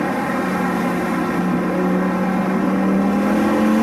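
Lamborghini Gallardo Superleggera's V10 engine heard from inside the cabin while driving. The note holds nearly steady, then slowly rises in pitch through the second half as the car gathers revs.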